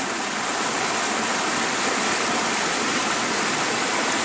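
A swollen monsoon stream in flood, its water rushing and churning white over a drop in a steady, unbroken roar of water.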